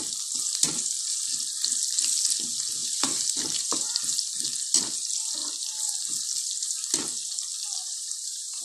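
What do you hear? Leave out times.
Minced garlic and sliced onion frying in hot rendered pork fat in a wok, a steady high sizzle, with frequent short scrapes and taps of a spatula stirring them.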